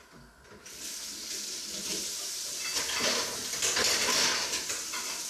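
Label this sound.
water tap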